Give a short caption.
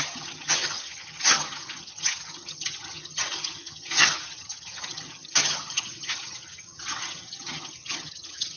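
Silicone spatula stirring a saucy beef and broccoli stir-fry in a nonstick frying pan.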